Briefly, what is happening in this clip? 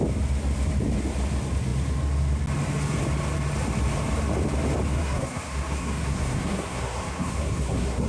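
A motorboat's engine running steadily under way, with wind buffeting the microphone and water rushing past.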